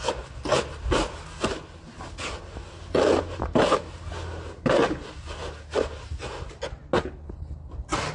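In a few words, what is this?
scraping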